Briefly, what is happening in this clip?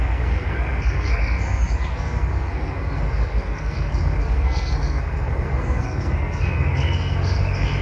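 Outdoor meadow ambience.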